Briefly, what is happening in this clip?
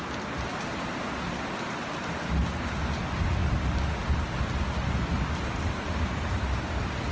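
Heavy rain falling steadily on leafy plants and bare soil, a dense even hiss.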